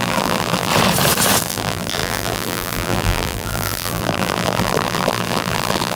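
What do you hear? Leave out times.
Hands squeezing, crumbling and sifting powdered scouring cleanser (Ajax and Comet) in a plastic tub: soft, faint crunching and rustling of the powder in swells.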